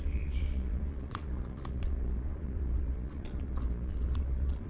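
Scattered small clicks and scratches from a metal pry pick working along the edge of a Google Pixel 6 Pro, cutting through the adhesive that holds the screen to the mid-frame, over a low steady hum.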